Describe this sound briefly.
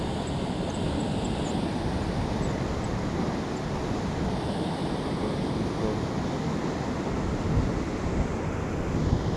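Water from a concrete dam rushing steadily through its gates into the river as whitewater, an even noise with no break.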